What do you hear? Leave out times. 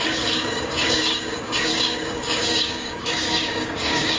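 Old line-shaft-driven flat-belt lathe running, its tool taking a facing cut on a large metal wheel turning on an arbor.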